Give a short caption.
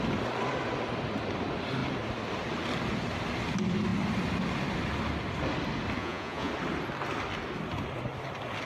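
Seba FR1 inline skates on 80 mm wheels rolling over smooth concrete.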